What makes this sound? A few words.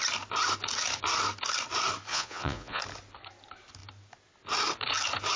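chainsaw file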